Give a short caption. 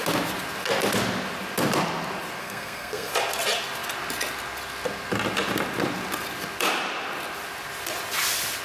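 Handling sounds of an air purifier's filter being changed.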